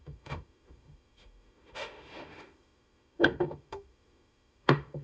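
Hard plastic graded-card slabs being handled on a wooden stand: light clicks, a scraping rub about two seconds in, then sharp clacks as a slab is lifted off and another set down, near the middle and near the end.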